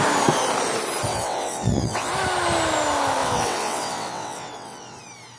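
Lutos corded impact drill's motor switched on with the trigger and running at full speed. It falters briefly about two seconds in, then winds down with falling pitch after the trigger is let go. It is running again after repair of its trigger (controller) switch and cleaning of the contacts.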